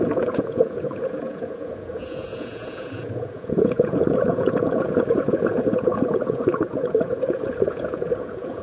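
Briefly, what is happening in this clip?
Scuba diver breathing through a regulator underwater.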